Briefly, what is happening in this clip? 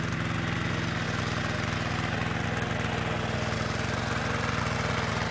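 Yanmar single-cylinder diesel engine of a hand tractor running steadily under load while it tills a flooded, muddy rice field.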